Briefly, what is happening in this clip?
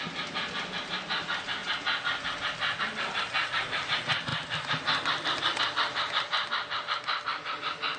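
Model steam train with freight cars running past on the layout track.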